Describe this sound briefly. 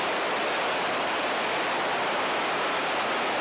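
Loud steady rush of freefall wind buffeting the microphone during a tandem skydive.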